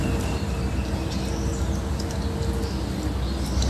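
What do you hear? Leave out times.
Outdoor ambience.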